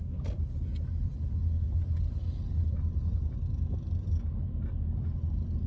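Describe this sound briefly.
Car engine and road rumble heard from inside the cabin while driving slowly, steady and low.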